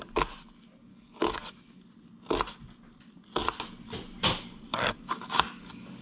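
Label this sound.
knife cutting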